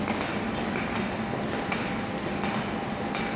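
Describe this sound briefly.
Speed skaters' klapskates clacking on the ice: irregular sharp clacks over the steady hum and noise of an ice-rink hall.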